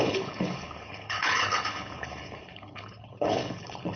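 Thick tomato-chilli masala simmering in a pot, with three sudden wet bubbling pops that fade quickly over a faint steady hiss.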